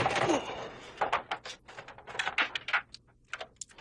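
Handling noise from a laptop charger's cable and plug and objects on a desk: a loud clatter at the start, then a string of uneven clicks and knocks.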